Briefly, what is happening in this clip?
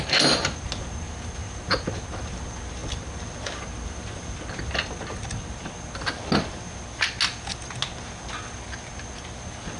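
Metal differential parts and tools being handled on a workbench: scattered clicks, clinks and knocks.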